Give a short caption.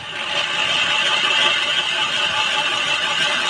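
Powered ice auger boring a hole through lake ice.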